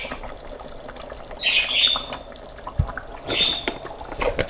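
A pot of thick red lentil stew bubbling and popping at a simmer. Short high sounds recur about every two seconds, with a low thump about three seconds in and a few clicks near the end.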